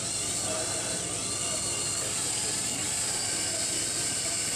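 LEGO Power Functions electric motor whirring steadily through Technic gears as the crane's superstructure slews. It runs slowly on weak batteries.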